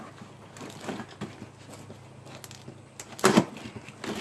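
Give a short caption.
Cardboard shipping box being opened by hand: quiet rustling of the flaps.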